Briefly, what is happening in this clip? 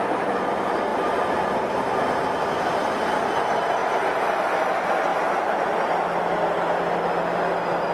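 New Jersey Transit commuter train passing close by at speed, a Comet V cab car leading and a PL42AC diesel locomotive at the rear: loud wheel clatter over rail joints and rushing rail noise.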